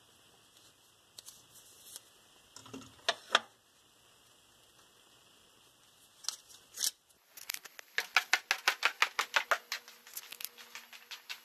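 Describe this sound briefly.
Folding pocket knives being handled: scattered metallic clicks.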